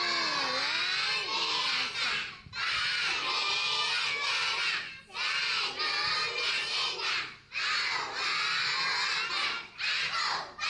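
A group of kindergarten children shouting together in unison: a chanted reply in several phrases with short breaks, ending in a run of short, quick shouts.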